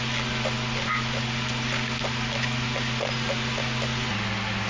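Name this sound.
eating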